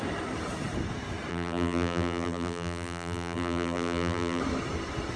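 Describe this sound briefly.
Brightline passenger train approaching and passing close by.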